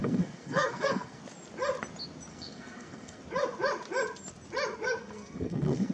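A young dog barking: about ten short, high yaps in quick pairs and threes. Wind rumbles on the microphone near the end.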